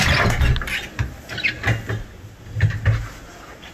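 An interior door being opened, then footsteps thudding down a few wooden steps.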